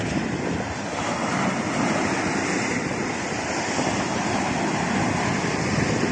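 Rough sea waves breaking and washing over a rocky shore, a steady rush of surf, with wind buffeting the microphone.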